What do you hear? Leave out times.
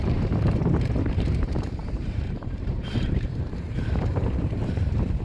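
Wind buffeting a chest-mounted action camera's microphone at speed, over the crunch of tyres on dry dirt and the rapid clicks and rattles of a Commencal Meta HT hardtail mountain bike bouncing over the rough trail.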